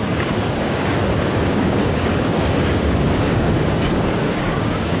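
Steady rushing of wind on the microphone mixed with ocean surf breaking along the shore.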